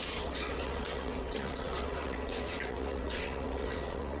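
Chewing of crispy, slightly burnt thin-crust pizza, picked up close, with faint crunches and wet mouth sounds about once a second over a steady low hum.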